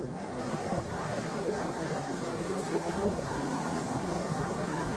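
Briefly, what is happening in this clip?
Passenger boat under way at sea: a steady engine drone under rushing water from the hull's wash, with wind buffeting the microphone.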